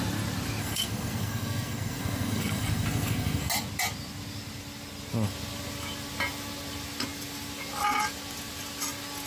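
Scattered light metallic clinks and taps of steel tools and cutter parts being handled on the anvil, about eight at irregular intervals, over a low steady hum.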